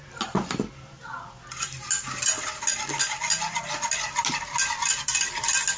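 Wire balloon whisk stirring thin coconut milk in a saucepan. Two knocks come about half a second in. From about one and a half seconds in, the metal wires tick quickly and continuously against the pan's sides and bottom.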